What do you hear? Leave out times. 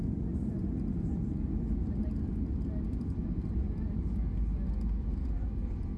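Cabin noise of a Ryanair Boeing 737 rolling along the runway after touchdown: a steady low rumble of engines and wheels.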